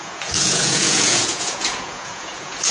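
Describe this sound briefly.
A utility knife scraping through corrugated cardboard along a ruler in two strokes.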